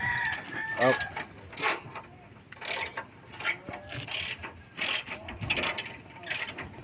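Irregular metallic clicks and clinks of a hand wrench working the bolts on a one-bagger concrete mixer's engine, as the engine side is unbolted to free the pulley.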